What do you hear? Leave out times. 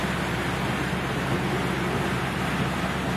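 Steady rush of heavy hurricane rain and flood water, heard from inside a car driving through a flooded street.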